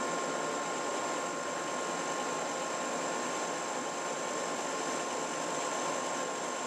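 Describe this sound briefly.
Drill press motor running steadily with a small drum bit spinning in a slot in a wooden workpiece: an even machine hiss with a faint steady whine.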